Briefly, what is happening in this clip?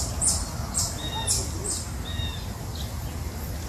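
Small birds chirping in quick, short high notes, over a steady low background noise.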